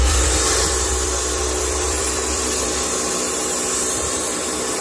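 Kärcher pressure washer jet spraying water onto a carpeted car floor mat: a steady hiss that starts abruptly, with the washer's motor humming underneath.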